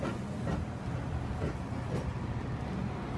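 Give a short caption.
Metra bilevel commuter train arriving and rolling past along the platform as it slows to stop.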